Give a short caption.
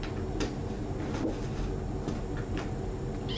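Cats play-wrestling, giving short, high-pitched mews in three little bursts.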